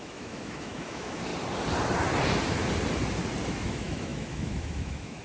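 Ocean surf breaking on a sandy beach: a wave's wash swells to its loudest about two seconds in and then slowly fades. Wind rumbles on the microphone.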